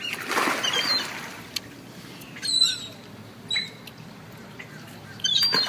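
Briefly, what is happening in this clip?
Seabirds calling in short, high squawks, over and over at uneven intervals.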